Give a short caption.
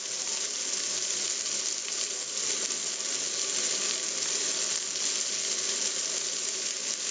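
Meat sizzling steadily on a hot cast-iron griddle plate over a gas burner, with chicken pieces, beef and sausages frying in their own fat.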